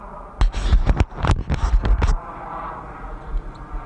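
Small boat's outboard motor running steadily. About half a second in, a cluster of loud bumps and rumbles lasts about two seconds before the motor is heard alone again.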